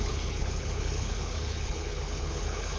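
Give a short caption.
Offshore pedestal crane's engine and hydraulic power unit running steadily, a constant heavy low drone with a hum.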